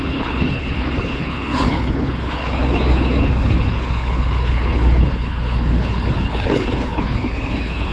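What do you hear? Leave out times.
Electric mountain bike ridden along a dirt trail: wind buffeting the microphone and the bike rattling over the ground, with a thin motor whine that drifts up and down in pitch. A couple of sharp knocks come from bumps in the track.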